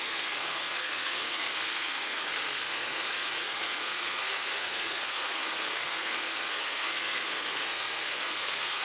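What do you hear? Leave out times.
AMT model gas turbine jet engine of about 45 lb thrust running steadily at constant speed: a loud, even roar of exhaust with a steady high whine above it.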